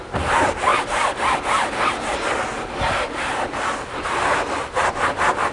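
Shop towel rubbing back and forth over a plastic engine cover, spreading dressing: a faint run of uneven wiping strokes.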